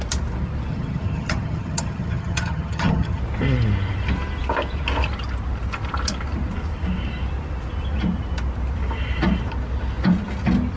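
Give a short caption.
Pliers working a hose clamp on an old transmission cooler hose, metal clicking and scraping in scattered short bursts over a steady low hum.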